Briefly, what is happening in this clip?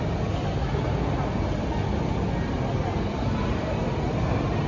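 Steady low rumble of background noise with indistinct voices mixed in; no separate mechanical sounds stand out.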